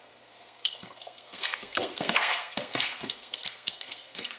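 A weimaraner snuffling, snorting and mouthing at a stink bug it is trying to eat: a quick, irregular run of short puffs and smacking noises starting about half a second in.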